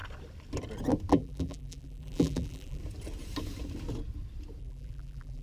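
An irregular run of sharp knocks and clatter on a small fishing boat as a fish is played to the side and the landing net is handled. The loudest knock comes just under one and a half seconds in, and a low wind rumble on the microphone runs underneath.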